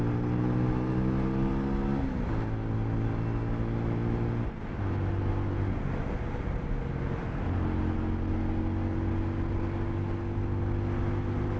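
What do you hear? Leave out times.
Single-cylinder TVS motorcycle engine running while ridden. It holds steady revs in stretches.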